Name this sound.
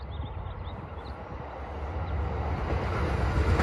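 passenger train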